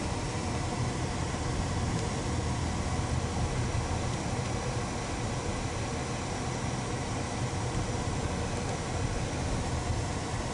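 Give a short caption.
Steady interior noise of a car driving slowly: a low engine and road rumble under an even hiss, with no sudden sounds.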